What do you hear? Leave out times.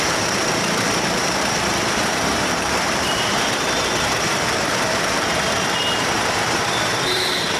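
Steady din of road traffic at a standstill: engines of motorcycles, cars, auto-rickshaws and trucks idling and creeping forward, with a few faint short high tones now and then.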